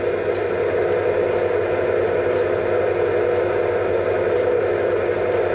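Steady background hum with a faint hiss, unchanging throughout, with no distinct clicks or other events.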